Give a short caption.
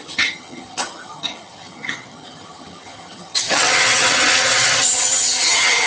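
A few light clicks and taps.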